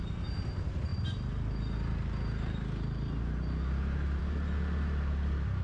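Motorcycle engine running while riding, a low steady drone that grows stronger partway through, with road and traffic noise around it.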